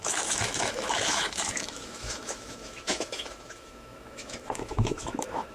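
Crinkling and crackling of packaging as a sealed trading-card box is unwrapped and opened, loudest at first and then fading to light rustling, with one sharp tap about four and a half seconds in.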